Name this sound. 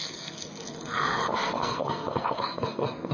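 bubble wrap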